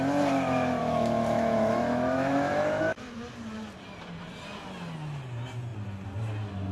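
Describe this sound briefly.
Rally car engines revving hard through bends. The engine note climbs and drops as the cars brake, accelerate and change gear, in several separate passes that are cut together, each ending abruptly.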